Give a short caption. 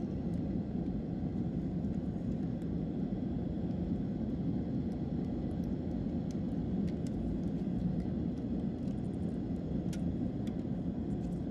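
A steady, loud, low rushing noise with no pitch changes, its source not shown.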